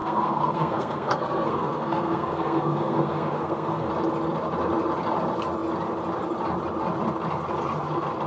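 Rubber sheet roller mill running with a steady, even mechanical hum.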